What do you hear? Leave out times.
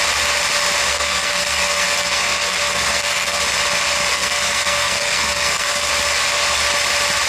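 Film projector running steadily: the mechanical whirr of the film transport and motor, with a fast low pulsing, a steady whine and a constant hiss.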